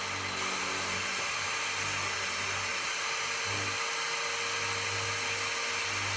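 Bench drill press running steadily as its bit bores into a small carved wooden lure body, drilling the hole for the main belly lead weight.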